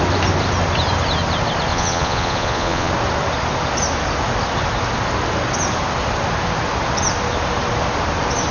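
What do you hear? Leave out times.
Steady high-pitched insect chorus.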